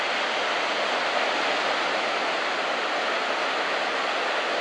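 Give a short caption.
Surf breaking and washing in at a beach break: a steady rush of whitewater, with no single crash standing out.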